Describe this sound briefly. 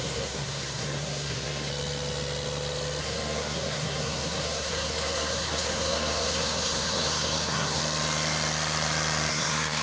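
Massey Ferguson tractor diesel engine working hard under heavy load, pulling a loaded trolley and a chained tractor.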